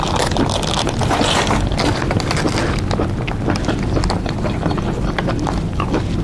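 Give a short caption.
Close-up mouth sounds of a person eating a cheesesteak sandwich: biting and chewing with many small wet clicks, busier in a few stretches.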